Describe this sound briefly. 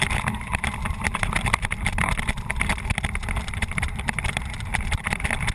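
Electric motors and gearboxes of a Tamiya Bullhead RC monster truck running continuously as it drives over a rough track and through grass, heard from a camera mounted on the truck. The truck is running on nearly flat batteries.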